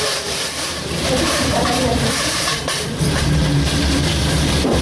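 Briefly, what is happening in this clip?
A whole pomfret frying in a wok of hot oil, the oil sizzling steadily around the fish.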